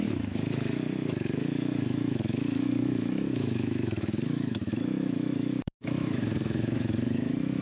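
Apollo RFZ pit bike's swapped 150cc single-cylinder four-stroke engine running under way, its pitch rising and falling with the throttle. The sound cuts out completely for a split second about five and a half seconds in.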